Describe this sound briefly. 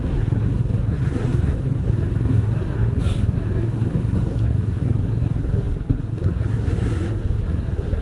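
Motorcycle riding on a wet road: the engine's steady drone under a constant rush of wind and tyre noise.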